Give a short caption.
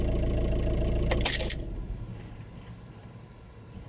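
Rustling and clicking of handling for the first part.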